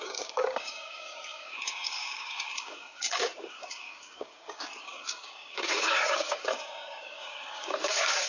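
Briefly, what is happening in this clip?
AVID 2448 PRO CNC router's spindle running while drilling holes in a plywood sheet, with a vacuum hose drawing off the chips.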